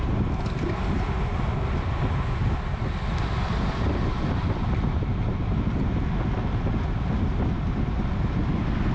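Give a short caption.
Wind buffeting the microphone of a camera on a bicycle ridden at race speed: a steady, loud rush of low noise with no breaks.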